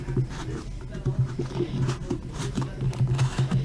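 Hands opening a small trading-card box: scattered small clicks, taps and scrapes of fingers and lid against the box, over a low steady hum.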